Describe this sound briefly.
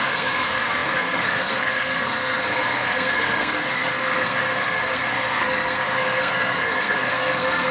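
Steady, loud hiss of escaping steam from the Jubilee class 4-6-0 steam locomotive 45690 'Leander' as it stands in the station, an even rushing sound with a few faint steady tones in it.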